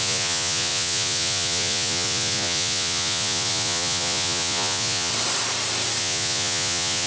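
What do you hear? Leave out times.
CNC plasma torch cutting metal plate: the arc and its gas jet give a loud, steady hiss, with a low steady hum beneath it.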